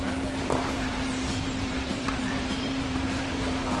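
Tennis rally on a clay court: a sharp racket-on-ball hit about three-quarters of a second in, with fainter ball knocks later, over a steady low hum.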